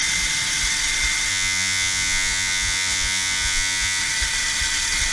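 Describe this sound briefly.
Electric Babetta 215 moped's Axi 5345/14HD brushless motor and drive whining under power.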